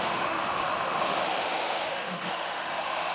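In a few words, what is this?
power tool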